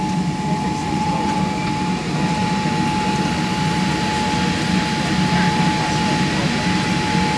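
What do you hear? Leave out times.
Steady drone of a Boeing 787-8 heard inside the cabin: a low hum under one constant whine, with no rise or fall in pitch.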